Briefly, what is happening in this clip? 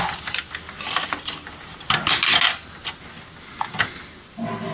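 Computer cables being handled and pushed about inside a metal mini-ITX PC case while they are rerouted: scattered rustles and small clicks of cable and plastic against the sheet-metal chassis.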